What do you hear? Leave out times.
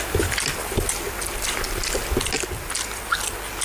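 Close-up chewing and wet lip-smacking of two people eating fried rice and curry by hand, a dense run of irregular mouth clicks with no pauses.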